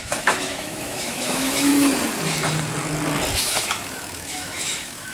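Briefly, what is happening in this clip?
Child's small electric dirt bike riding along a paved path, its drive rattling and clicking as it goes.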